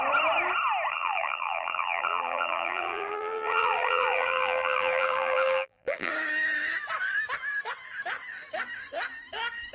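Several sirens wailing together in a fast, repeating yelp, one of them winding up in pitch, loud, cutting off abruptly about five and a half seconds in; voices follow.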